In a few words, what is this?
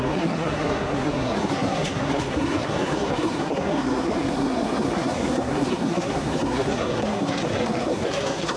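steam train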